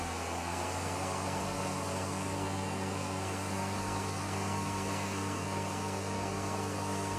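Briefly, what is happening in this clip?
Jeep engine running steadily under load as the vehicle tries to drive out of deep sand, stuck, while being pushed.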